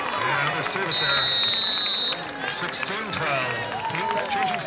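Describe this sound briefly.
A large crowd of spectators cheering and shouting, with many voices calling at once.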